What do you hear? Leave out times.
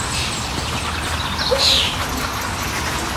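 Parrots calling over steady rain.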